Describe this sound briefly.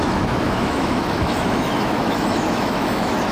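Level-crossing warning bells ringing steadily while the crossing is closed, over the sound of road vehicles waiting and passing.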